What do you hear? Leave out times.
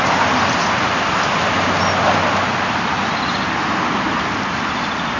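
Steady outdoor background noise, an even hiss and rumble with no distinct events.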